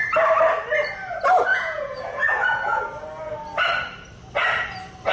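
Pit bull-type dog barking and yipping in a rapid series of short, pitched calls, about two a second.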